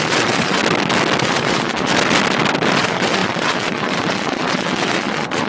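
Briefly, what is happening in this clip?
Wind buffeting the microphone held out of a moving passenger train's window, over the train's steady running noise on the track. It is a loud, dense rush with brief irregular gusty dips.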